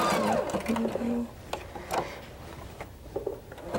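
Sewing machine motor running at a steady whine while satin-stitching a zigzag over a cutwork bar, then winding down and stopping about half a second in. Afterwards only a few faint clicks from handling the machine and fabric.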